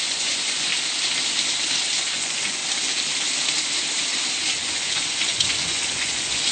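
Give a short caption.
Heavy rain falling steadily on leaves and shrubs, a dense hiss with scattered drop ticks.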